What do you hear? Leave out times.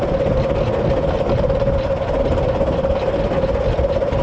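River Mite, a 15-inch gauge 2-8-2 steam locomotive, running along the line as heard from the footplate: a steady running noise with a constant humming tone held throughout.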